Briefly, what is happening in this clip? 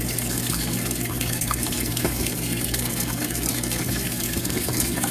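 Aquarium filter return water trickling and splashing steadily into the tank's surface, over a steady low hum from the running pump.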